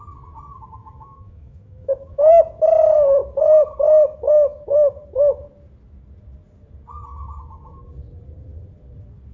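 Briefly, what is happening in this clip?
Spotted dove cooing.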